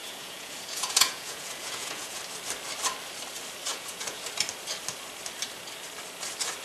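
Sandwich bread being grated on a metal box grater: faint, irregular short scrapes, the loudest about a second in.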